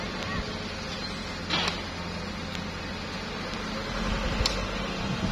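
Diesel engines of a Mitsubishi Canter dump truck and a Hitachi excavator running steadily, the truck driving over the dirt, with its rumble getting louder from about two-thirds of the way in. A short hiss comes about two seconds in.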